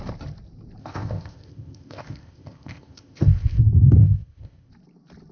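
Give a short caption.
Handling noises aboard a fishing kayak while a small smallmouth bass is reeled in and landed.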